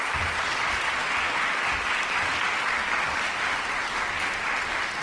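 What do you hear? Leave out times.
Concert-hall audience applauding.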